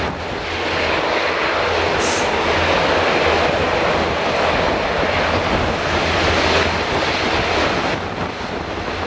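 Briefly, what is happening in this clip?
Jet engines of an Airbus A320-family airliner on final approach, a loud, steady rushing engine noise as it descends low toward the runway.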